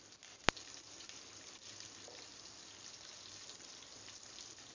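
Cumin seeds, chopped ginger and green chillies sizzling gently in hot oil and ghee in a pan, with a single sharp click less than a second in.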